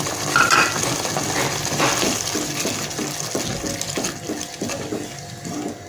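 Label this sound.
stirring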